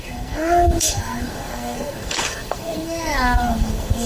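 A cat meowing twice, two drawn-out calls that rise and fall in pitch. Between the calls there are two sharp knocks of firewood being chopped.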